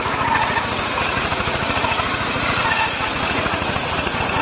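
Homemade engine-driven sliding-table circular sawmill ripping along an old teak log: the blade cutting steadily through the wood over the engine's fast, even pulsing.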